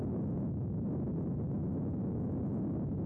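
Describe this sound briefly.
Wind buffeting the microphone, a steady loud rush with no breaks.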